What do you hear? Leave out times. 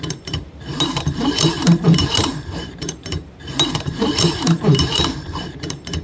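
Stepper-motor soft drill turning a safe combination lock's dial back and forth, the lock's wheels and lever clicking and rattling as it spins.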